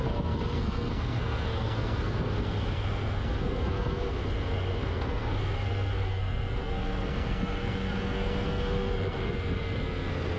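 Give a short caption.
Yamaha XSR900's inline-three engine through its stock exhaust, a mild sewing-machine-like note rising and falling with the throttle, under a steady rush of wind on the microphone.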